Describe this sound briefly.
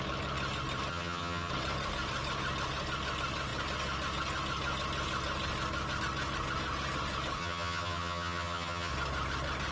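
Skid steer engine running steadily at working throttle, driving a hydraulic sickle bar mower that chatters as it cuts through overhanging branches.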